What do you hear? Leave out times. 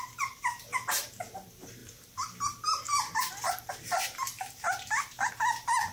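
Two-week-old Australian Shepherd puppies whimpering and squeaking.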